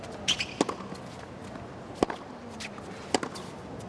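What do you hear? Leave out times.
Tennis rally on a hard court.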